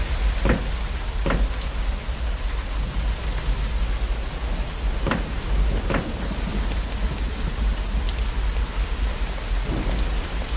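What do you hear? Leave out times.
Steady rain hissing over a low rumble, with single water drops falling clearly now and then, about five drips, mostly in pairs.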